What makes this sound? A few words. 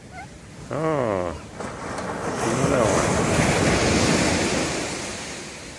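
ocean waves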